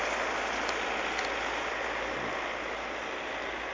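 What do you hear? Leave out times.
Distant vehicle engines running steadily, a tractor-type vehicle and a car heard across open snow.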